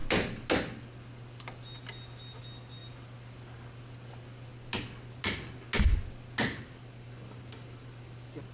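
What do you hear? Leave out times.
Hammer blows on an orange-handled steel tool set against a Mazda Miata's differential, metal on metal, to drive the differential loose. Two loud ringing clanks start it off.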